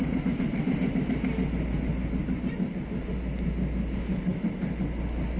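TE-90 light rail train running along the track, a steady low rumble of wheels and running gear.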